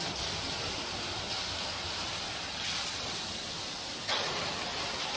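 Ready-mix concrete truck running with a steady rushing noise. About three-quarters of the way through, a sudden louder rush starts as wet concrete begins sliding down the metal discharge chute.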